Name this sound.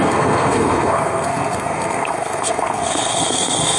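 scuba regulator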